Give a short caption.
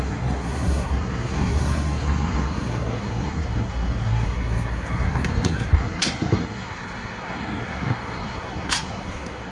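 Road traffic.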